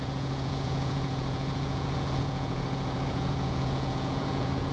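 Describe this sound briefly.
Robinson R44 II helicopter in cruise heard from inside the cabin: the steady drone of its rotors and six-cylinder Lycoming piston engine, with a constant low hum under it.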